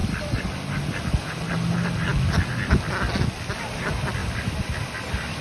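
Ducks quacking: a run of short, repeated quacks from several birds, thickest in the middle of the stretch.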